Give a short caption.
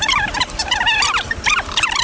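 Busy outdoor street ambience while walking.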